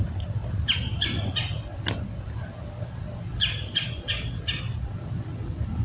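Crickets trilling in a steady high drone, with a bird giving two quick series of four short calls, about a second in and again near four seconds. A single sharp click comes a little after two seconds.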